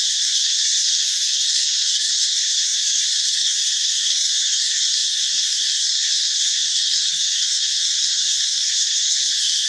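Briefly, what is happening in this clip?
Dense insect chorus: a loud, steady, high-pitched drone that holds unchanged throughout.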